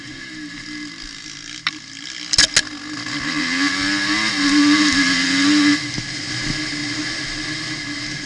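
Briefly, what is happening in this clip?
Suzuki RM-Z250 motocross bike's single-cylinder four-stroke engine running under load on a dirt track, its pitch rising and falling as the throttle is worked.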